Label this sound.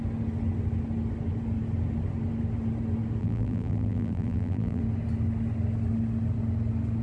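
machine hum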